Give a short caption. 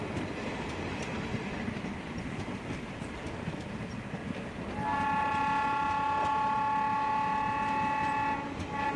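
Passenger coaches rumbling past with the click of wheels over rail joints, while a train horn sounds three long blasts.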